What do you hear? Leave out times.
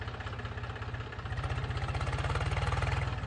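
Diesel engines of a Swaraj tractor and a JCB backhoe loader running.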